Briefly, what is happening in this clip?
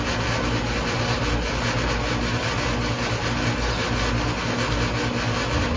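A steady mechanical hum with an even noise over it, unchanging throughout.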